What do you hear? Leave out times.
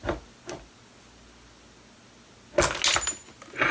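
A one-ton arbor press pushes the stock trunnion out of a GM LS rocker arm through a socket. A few light metal clicks come first.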